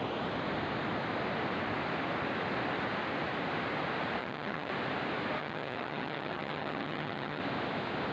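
Steady, even wash of ocean surf breaking on a beach, with no separate hoofbeats standing out.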